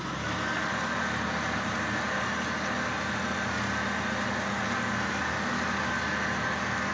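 Tractor engine running steadily under load while pulling a plough, its note picking up slightly about half a second in and then holding even.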